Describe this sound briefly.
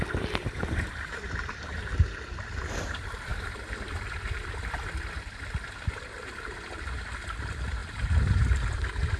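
Steady trickle of running water in a garden pond.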